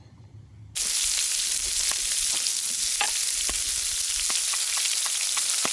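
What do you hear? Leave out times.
Burgers, fried onions and buns sizzling on a griddle hung over a wood campfire, with repeated clicks and scrapes of a spatula against the griddle.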